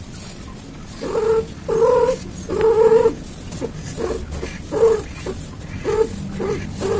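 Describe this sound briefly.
Long-haired domestic cats mating.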